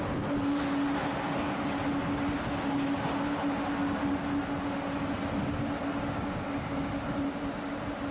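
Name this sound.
train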